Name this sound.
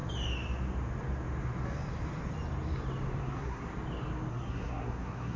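shorebird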